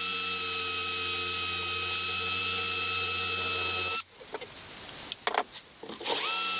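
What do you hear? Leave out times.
Cordless drill boring holes through a steel plate.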